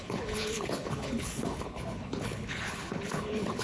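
A few sharp knocks of a tennis ball, one louder about one and a half seconds in, with footsteps on the court and faint voices in the background.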